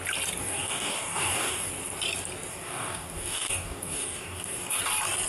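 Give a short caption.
Wooden spatula stirring gulaman (agar) and sugar in water in a pan, scraping over the pan's bottom in short, irregular strokes with light swishing of the liquid, as the agar is stirred until it dissolves.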